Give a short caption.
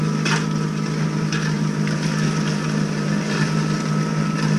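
Greenworks Pro 80V two-stage electric snowblower running steadily while throwing snow: a steady low hum with a high whine over it, growing louder as it comes closer. A few sharp clicks come through the whine.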